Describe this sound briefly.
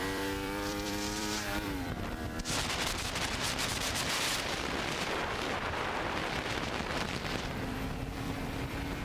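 Onboard sound of a small-capacity race motorcycle at speed: heavy wind buffeting on the microphone, with the engine note showing through in patches.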